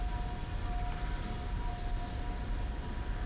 建功二路46巷, East Dist., Hsinchu City - Community small park
in the Community small park, Ambulance sound, traffic sound, Binaural recordings, Sony PCM D100+ Soundman OKM II
East District, Hsinchu City, Taiwan, 6 October 2017